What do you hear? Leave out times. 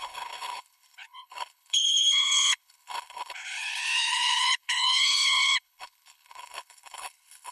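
Golden eagles calling.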